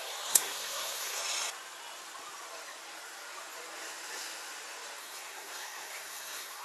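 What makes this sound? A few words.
wood on glass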